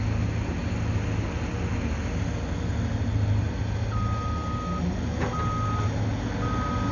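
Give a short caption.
Hydraulic excavators' diesel engines running steadily under load, with a few sharp metal clanks.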